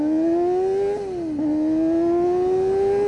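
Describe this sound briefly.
A 1992 Honda CBR250RR's 250 cc inline-four, breathing through an aftermarket Musarri exhaust, accelerating up through the gears.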